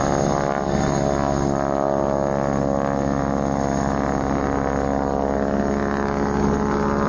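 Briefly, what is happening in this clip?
A propeller aircraft's engine running loudly, its pitch drifting up and down, with wind rushing over the microphone.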